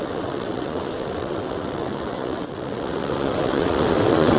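A snowmelt-swollen mountain creek rushing fast over rocks and boulders in flood, a steady noise of churning water that grows louder about three seconds in.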